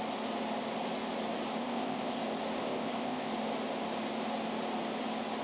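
Steady hum and hiss of a ventilation or air-conditioning fan, with no impact or other event standing out.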